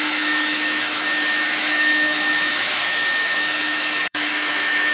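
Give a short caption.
Handheld electric disinfectant fogger running steadily: a motor hum and whine over the hiss of the spray.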